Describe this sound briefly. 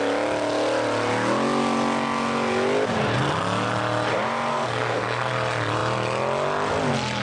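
Mega truck engines revving hard as the trucks race over a dirt course, the pitch surging up and down again and again with the throttle.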